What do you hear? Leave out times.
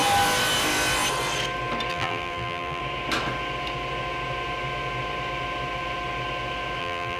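Table saw running with a steady whine from its spinning blade.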